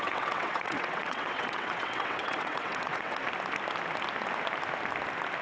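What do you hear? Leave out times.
Audience applauding: many hands clapping in a dense, steady sound that holds its level throughout.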